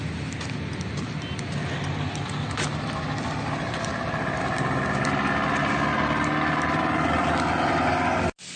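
Steady engine hum that swells louder over the last few seconds, then cuts off suddenly.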